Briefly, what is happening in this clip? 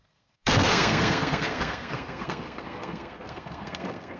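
Lightning striking very close.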